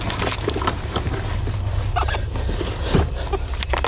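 Camera microphone being handled against clothing: rustling fabric and scattered small knocks and clicks over a steady low rumble.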